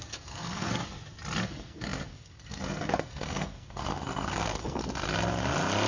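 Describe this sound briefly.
Formula offroad buggy's engine revving hard on a steep sand hill climb.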